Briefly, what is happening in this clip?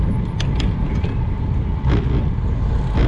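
Wind rumbling on the microphone of a Specialized Roubaix SL2 road bike riding along a concrete path.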